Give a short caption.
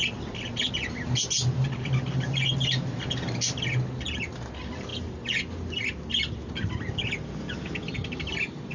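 Budgerigars chirping: many short, sharp chirps in quick, irregular runs, one after another.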